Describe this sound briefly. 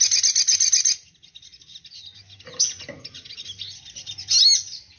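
Male olive-backed sunbird singing.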